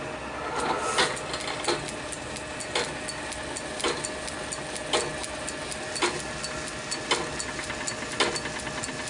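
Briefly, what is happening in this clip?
Lorch toolroom lathe running while an 8 mm spotting drill in the tailstock chuck drills through the new bush in the spindle nose.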